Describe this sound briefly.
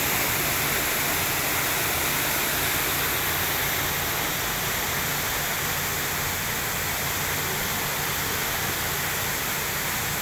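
Waterfall: the steady rushing of falling water over rocks.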